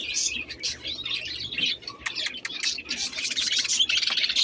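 Many caged small birds, budgerigars among them, chirping and chattering at once, with many short overlapping calls and no pause.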